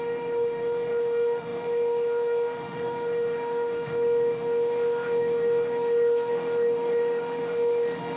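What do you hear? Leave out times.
Sentry 3V8-H outdoor warning sirens sounding the steady alert signal: one held tone that swells and fades in loudness.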